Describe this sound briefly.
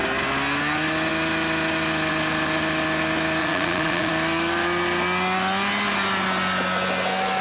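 A 370cc snowmobile engine powering a converted golf cart, revving up and down as the cart drives around, its pitch rising and falling.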